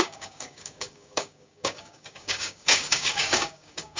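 Scattered light clicks and taps, then a quicker run of taps and rustles in the second half: small craft supplies such as an ink pad and stamps being handled and set down on a desk.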